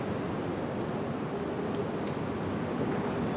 Rue des Tribunaux, Saint-Omer, France - St-Omer-Cathédrale
Cathédrale de St-Omer - intérieur
Jour de grand vent
ambiance.
Hauts-de-France, France métropolitaine, France